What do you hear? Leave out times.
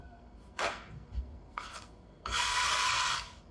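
Metal bench scraper scraping across a floured wooden counter in short, sharp strokes, about five in all.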